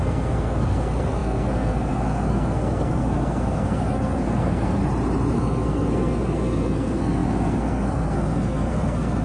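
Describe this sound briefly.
Balkar 7500 Crop Star track combine harvester running, its Ashok Leyland four-cylinder 76 hp non-turbo diesel engine making a steady low rumble with the machine's running gear.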